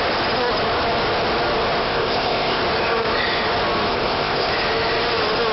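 Honey bee colony humming steadily from an open hive, many bees buzzing together.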